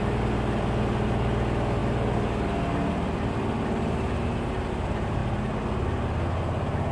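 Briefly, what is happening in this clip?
Steady low mechanical hum.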